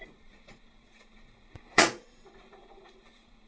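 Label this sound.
telephone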